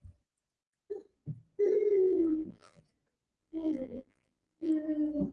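A person eating hums "mm" three times with her mouth closed, the sound of enjoying the food. Each hum falls in pitch, with a few faint mouth clicks before them.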